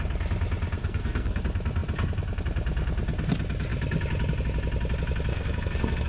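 A small fishing boat's engine running with a steady, rapid low pulse, and one sharp knock about three and a half seconds in.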